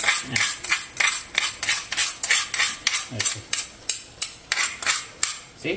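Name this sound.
ladle stirring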